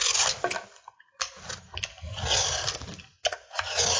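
Vegetable peeler scraping the skin off a butternut squash: a few rasping strokes in a row, each about half a second to a second long.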